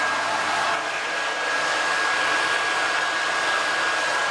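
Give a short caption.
Nilfisk GM80 canister vacuum cleaner running steadily: a constant rush of air with a thin, steady high whine through it.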